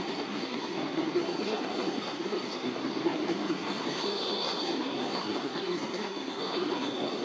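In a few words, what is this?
freight train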